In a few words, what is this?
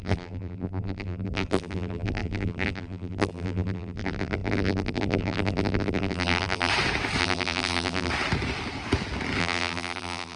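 fireworks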